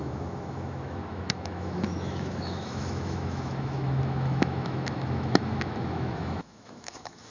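A steady low mechanical hum, like an engine or machine running, with a few sharp ticks over it; it cuts off abruptly near the end.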